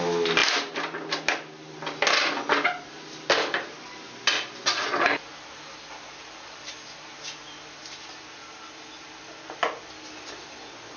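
Wooden strips and boards knocking and clattering as they are handled, with a quick run of sharp knocks over the first five seconds or so, then a few light taps. A woodworking machine's running hum cuts off right at the start.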